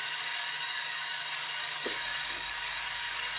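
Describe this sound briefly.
Deckel FP1 milling machine spindle starting up with a brief rising whine.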